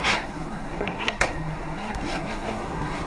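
Bamboo electric skateboard being handled on a tabletop: scattered light knocks, clicks and rubbing of the wooden deck and its parts. A steady low hum runs underneath.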